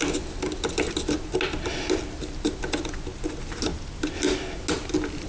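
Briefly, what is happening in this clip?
Light clicks, taps and scrapes of a Corsair Vengeance DDR4 laptop memory stick being handled and lined up in the Intel NUC mini PC's RAM slot.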